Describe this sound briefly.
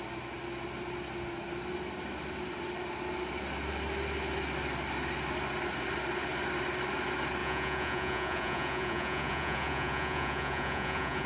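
Loaded Chiến Thắng truck's diesel engine running steadily at low revs as the truck creeps down a muddy slope. It grows gradually louder as it comes closer.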